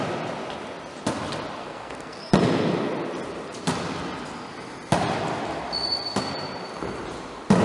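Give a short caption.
A volleyball struck back and forth between two players' hands in two-handed overhead passes.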